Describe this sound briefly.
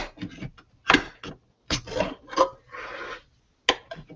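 A metal can of coconut milk handled on a countertop and its ring-pull lid worked with the fingers: a string of knocks, clicks and short scrapes.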